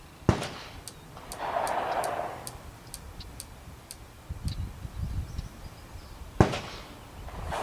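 Two rifle shots about six seconds apart, each a sharp crack followed about a second later by a longer rumbling echo.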